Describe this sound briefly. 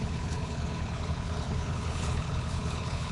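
Motor-driven paddy thresher running steadily while rice stalks are fed in: a loud, even engine drone with the threshing drum's whirring and a faint steady high whine.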